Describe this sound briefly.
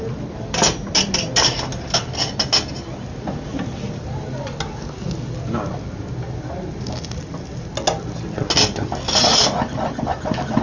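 Metal spoon clinking and scraping against a black metal frying pan holding a potato tortilla, in two flurries of sharp clicks.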